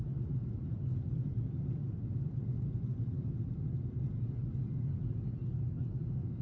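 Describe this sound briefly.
Steady low rumble of a Boeing 737's jet engines and rolling gear, heard inside the cabin as the airliner moves along the ground.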